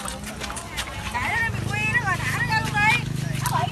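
Several people talking in the background; a little before halfway a low, steady motor drone comes in underneath the voices and keeps going.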